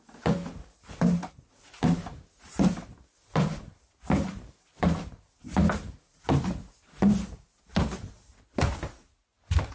Walking up and downstairs.Wooden stair(dns,Vlshpng,Eq)
Recording steps on the wooden staircase of a country house. Down and up stairs. Recorded on Tascam DR-05x. Enjoy it. If it does not bother you, share links to your work where this sound was used.
Note: audio quality is always better when downloaded.
effect, film, foley, foot, foot-steps, footsteps, fx, sound, stair, staircase, stairs, stairway, steps, walk, walking